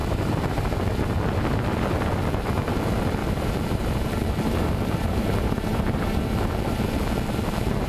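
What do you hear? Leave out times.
Quadcopter drone's motors and propellers running with a steady, loud hum, heard through the camera mounted on the drone itself, with wind noise on the microphone.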